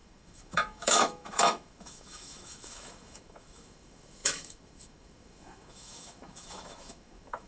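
A paring knife and a peeled potato set down on a large metal tray: three sharp clatters with a brief metallic ring, about a second in. Then soft rustling and a few light taps as potato peels are gathered off the tray by hand and dropped into a small pot.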